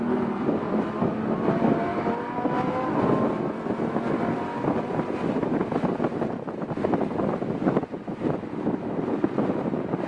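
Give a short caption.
Supercar engine heard from inside the cabin, pulling at moderate track speed with its pitch slowly rising and falling as the car accelerates and slows through the corners, over steady tyre and road noise.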